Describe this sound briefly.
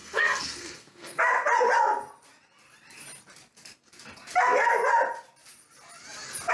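A dog barking in play at a toy, about seven short barks at uneven intervals.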